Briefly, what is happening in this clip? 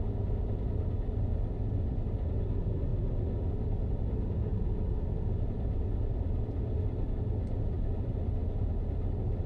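New Holland TX66 combine harvester running steadily while cutting wheat, heard from inside the cab: a constant low rumble of the diesel engine and threshing machinery.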